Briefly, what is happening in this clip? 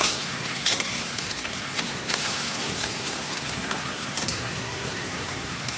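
Beaten egg frying on a hot flat-top griddle: a steady, dense crackling sizzle with a few louder spatters now and then.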